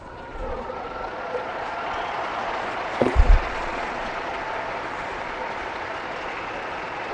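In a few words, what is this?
crowd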